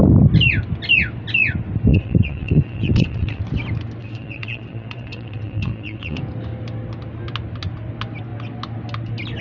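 Young chickens pecking grain from a steel bowl, their beaks ticking on the metal many times, with a few high, falling peeps: four in quick succession in the first two seconds and more near the end. A few dull low knocks come in the first three seconds.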